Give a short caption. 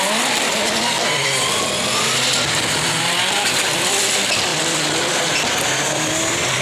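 Rallycross race cars' engines revving hard through a corner, the pitch rising and falling with throttle and gear changes.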